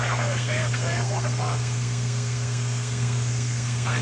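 Steady loud hum and hiss of a B-52 crew's onboard flight recording. A brief, unintelligible voice comes over it in the first second and a half.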